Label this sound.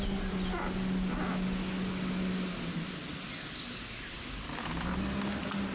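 trolling motor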